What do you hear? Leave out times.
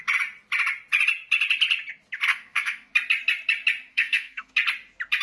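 Caged yellow-vented bulbul (trucukan) singing loudly and persistently: long phrases of rapid, chattering notes with short pauses between them.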